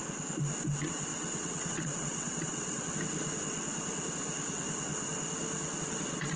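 Blue tits landing and tapping on a wooden seed feeder: a few light knocks about half a second in, a couple more shortly after, and a small cluster near the end, over a steady hiss with a thin high whine.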